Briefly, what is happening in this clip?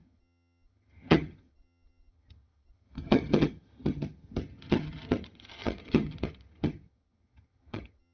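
Fireworks display.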